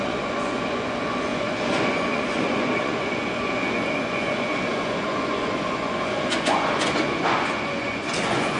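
Assembly-plant floor noise: a steady machinery drone carrying a thin held whine, with a few sharp metallic knocks near the end.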